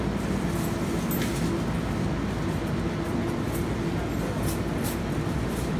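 Steady low hum and rumble of a convenience store's equipment and room noise, with a few faint clicks.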